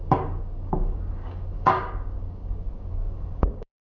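Four light knocks and clinks as a metal-cased air-conditioner capacitor is handled and set against a wooden workbench, the third the loudest with a short ring, over a low steady hum. The sound cuts out briefly near the end.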